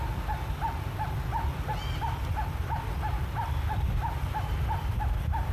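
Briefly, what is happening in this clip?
A bird calling a long series of short, rising notes.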